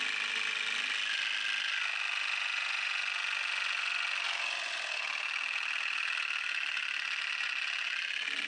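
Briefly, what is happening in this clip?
Small DC motor running steadily, turning a metal ring wheel and wire linkages that work plastic syringe pistons.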